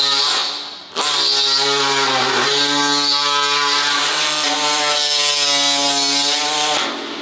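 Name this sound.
air drill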